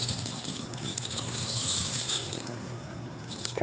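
Birdseed sprinkled by hand onto a peanut-butter-coated pine cone: a hissing patter of falling and rubbed seed that fades out a little over halfway through.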